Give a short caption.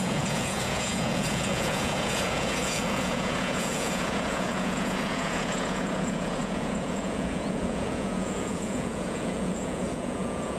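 Argo Wilis passenger train passing close by.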